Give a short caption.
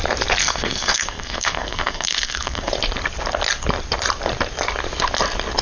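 A person eating close to the microphone: chewing with many short, crisp crunches and crackles in an uneven run.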